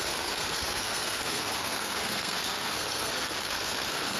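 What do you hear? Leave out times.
Torrential rain pouring down on a flooded street, an even, steady hiss.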